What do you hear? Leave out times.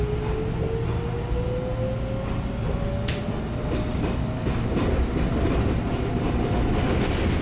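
Inside a Jomo Electric Railway 700-series electric train pulling away.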